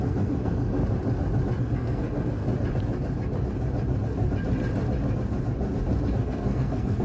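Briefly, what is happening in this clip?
Steam locomotive No. 40 and its train running along the track, heard close up from on board: a steady low rumble with the clatter of wheels on the rails.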